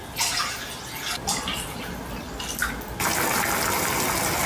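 Water poured from a measuring cup into a steel frying pan of softened tomatoes, splashing and dripping. A little past three seconds in, a steady hiss takes over as the watery pan heats on the gas hob.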